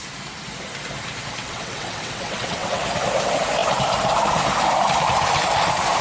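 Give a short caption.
Miniature ride-on steam locomotive approaching and passing close, getting steadily louder: hissing steam, with its wheels and carriages clicking over the rail joints.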